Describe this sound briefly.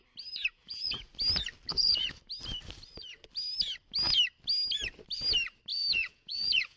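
Golden eagle nestling begging for food.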